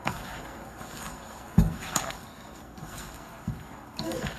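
Raw chicken pieces squelching wetly as seasoning is rubbed into them by hand in a stainless steel bowl, with a few short knocks, the loudest about two seconds in.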